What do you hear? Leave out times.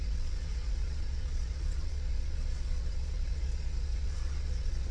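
Ninja countertop grill running, giving a steady low hum from its fan.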